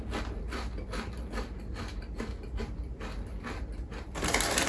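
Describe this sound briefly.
Close-up crunching and crackling of snack food being handled and eaten.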